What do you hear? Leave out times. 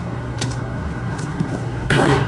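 Scissors snipping and trimming cloth medical tape wrapped around a foam backer-rod post, with soft clicks and tape rustle from handling.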